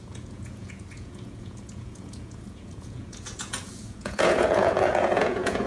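Kittens crunching dry kibble from a bowl: faint, scattered small clicks. About four seconds in, a loud, continuous rolling rattle starts suddenly: a light-up ball running around the plastic track of a circular cat scratcher toy.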